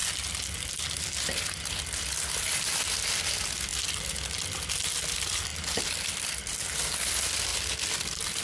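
A plastic-gloved hand kneading and squeezing raw sliced beef with shredded galangal in a plastic bowl: steady crinkling of the plastic glove with soft wet squelches of the meat.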